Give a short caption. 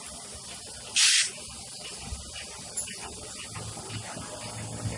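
Hissing from a traditional drum popcorn maker and its LPG gas line.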